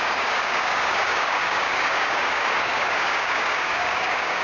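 Tennis crowd applauding a point: steady clapping that eases slightly near the end.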